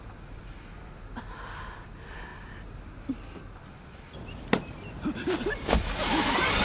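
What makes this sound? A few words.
breathing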